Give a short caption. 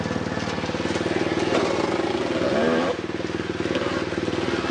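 Dirt bike engines on a motocross track, revving up and falling back over and over as the riders go round.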